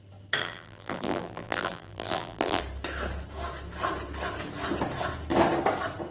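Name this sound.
spoon stirring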